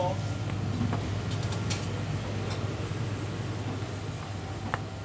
Cooking the noodle and greeting in the famous traditional restaurant. 烹煮炒泡麵與招呼客人